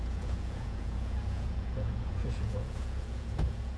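Steady low engine and road rumble heard inside the cabin of a Kia light truck driving slowly, with a single sharp click near the end.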